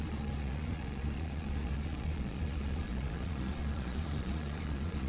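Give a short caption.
GolAZ-AKA-5225 city bus running, heard from inside the cabin: a steady low engine and road rumble.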